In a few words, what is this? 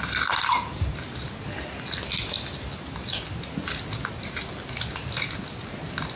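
batter mixing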